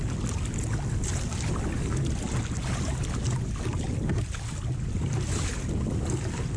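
Wind buffeting the microphone with a steady low rumble, over irregular splashing and slapping of choppy water against a kayak's hull.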